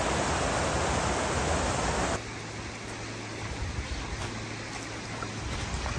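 Shallow, stony river running: a loud rush of water for about two seconds, then a sudden drop to a fainter, steady stream sound.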